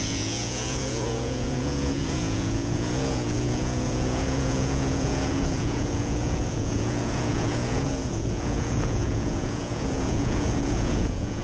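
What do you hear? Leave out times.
Dirt bike engine running hard under way, its pitch climbing and dropping again and again as the throttle opens and closes.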